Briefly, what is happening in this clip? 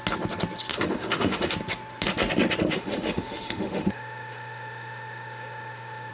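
A plastic card scraped firmly over transfer tape on a glass mason jar mug to press the vinyl down.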